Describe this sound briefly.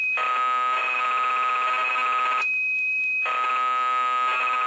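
BBC Micro cassette data signal played back: a high, steady carrier tone.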